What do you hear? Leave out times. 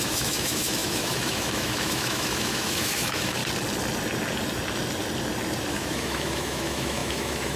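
Water boiling steadily in a saucepan with asparagus spears blanching in it, with a few sharp clicks of wooden chopsticks against the pot.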